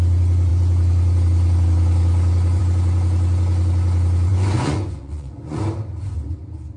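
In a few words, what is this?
car engine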